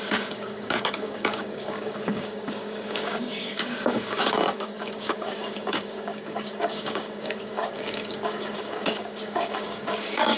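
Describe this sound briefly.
Dishes being washed by hand in a stainless steel sink: a tap runs steadily onto a soapy stainless bowl, with frequent clinks and knocks of plastic containers and dishes against the steel.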